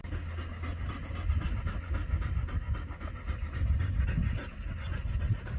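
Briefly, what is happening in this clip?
A dog panting close to the microphone, over a low rumble.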